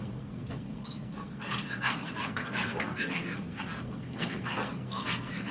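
Pug and shar pei puppies wrestling at play, with quick, noisy breaths in short rapid bursts starting about one and a half seconds in, over a faint steady low hum.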